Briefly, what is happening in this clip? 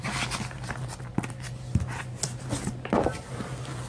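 Plastic binder sleeve pages crinkling and rustling as they are turned and handled.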